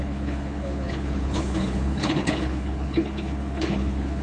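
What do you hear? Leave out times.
New Holland backhoe loader's diesel engine running steadily, with scattered scrapes and knocks as the backhoe bucket works loose soil and stones.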